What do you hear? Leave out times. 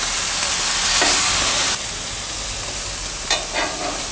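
Raw burger patties sizzling as they are laid with metal tongs onto the very hot grates of a Campingaz 3 Series Classic EXSE gas grill, with a few sharp clicks from the tongs.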